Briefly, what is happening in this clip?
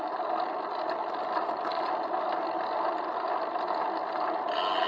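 Bicycle riding along a city street, heard through a waterproof camera housing on the handlebars: steady road and tyre noise.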